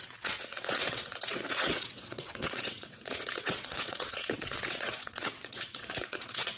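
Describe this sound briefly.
Hands handling plastic piping bags and clay, making crinkling and crackling plastic sounds.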